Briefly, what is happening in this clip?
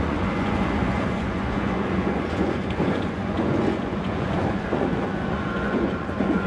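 Tokaido Line local electric train running and slowing, heard from inside the car: the wheels clack over rail joints and points, and a tone falls steadily in pitch as the train slows into a station.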